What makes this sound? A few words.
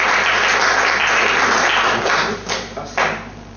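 audience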